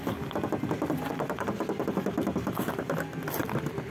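Footsteps crunching on loose gravel, a quick run of short gritty crunches.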